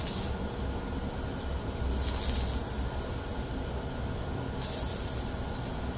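Flux sizzling in short hissing bursts as a hot soldering iron melts lead solder onto fluxed copper foil, three times about two and a half seconds apart, over a low steady rumble.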